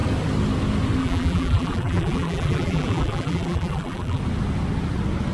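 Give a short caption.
Honda Click 125i scooter ridden through traffic: its small single-cylinder engine running steadily under road and wind noise.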